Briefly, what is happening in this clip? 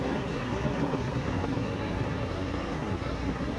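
Motorcycle engine running steadily under way, its pitch drifting gently with road speed, over a constant rush of wind and road noise.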